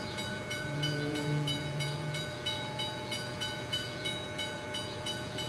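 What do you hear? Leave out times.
Grain hopper wagons rolling through a level crossing, wheels clacking rhythmically over the rail joints, with the crossing's bell ringing steadily.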